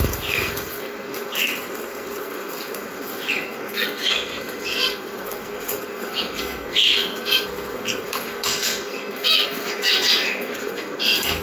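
Pet budgerigars and lovebirds chirping and squawking in short, scattered calls over a steady low hum.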